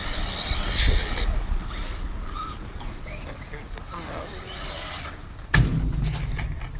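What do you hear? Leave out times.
Electric RC car driving over concrete, picked up by a camera mounted on the car: a continuous low rumble of tyres and vibration.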